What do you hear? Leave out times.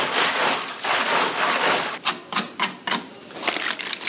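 Shellfish being handled and cleaned: shells clacking and knocking against each other and a brush scrubbing a large shell in long stretches of scraping.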